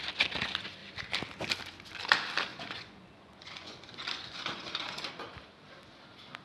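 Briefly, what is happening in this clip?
Rustling and crinkling from a bag being handled close to the microphone, in dense bursts with small clicks.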